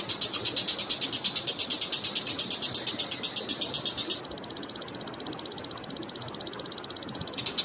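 A recorded high-pitched animal trill: an even run of fast chirps, about ten a second. About four seconds in it gives way to a louder, higher, faster trill for some three seconds, then the first trill returns.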